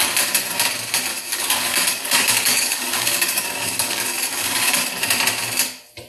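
Hand brace turning a hollow auger on the end of a wooden pole, the cutter shaving a round tenon with dense, irregular clicking and crackling. It stops about five and a half seconds in.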